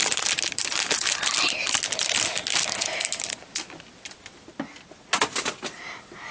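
Plastic blind bag crinkling and tearing as it is opened by hand: dense crackling for about three and a half seconds, then only a few scattered rustles.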